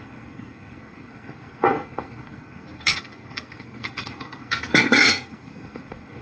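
Ceramic bowls and plates being set down on a wooden table: a sharp knock about one and a half seconds in, a few light clicks, then a louder clatter of dishes and metal spoons near the end.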